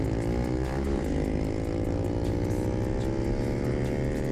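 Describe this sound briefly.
Benelli TNT 300 parallel-twin engine through an aftermarket Akrapovic exhaust, pulling away and accelerating hard.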